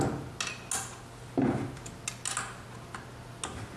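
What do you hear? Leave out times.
A small hex key turning and tapping the metal lid screws of a grey plastic outdoor PoE switch enclosure as they are fastened.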